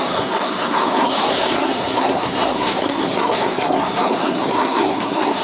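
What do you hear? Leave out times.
A dog panting heavily, close to the microphone.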